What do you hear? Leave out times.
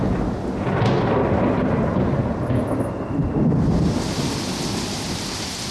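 Thunderstorm.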